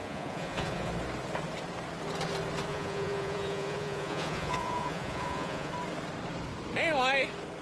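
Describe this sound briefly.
Skid steer loader's diesel engine running under load as its grapple bucket digs out a post stump, the engine note rising and falling several times with the work. Short high beeps sound now and then.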